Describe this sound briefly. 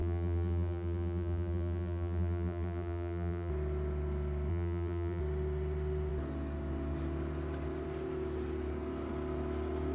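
Diesel engine of a compact earthmoving machine running steadily at constant speed.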